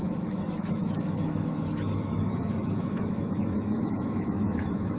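Steady hum and rush of an automatic stoker boiler running, its blower fan forcing air through the burning fuel in the open combustion chamber.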